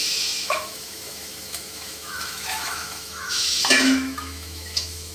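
Water poured from a plastic cup into a steel pan of sautéed drumstick leaves, splashing in twice, the second pour about three and a half seconds in and the louder, with a knock against the pan. A few light clicks of the cup and wooden spatula.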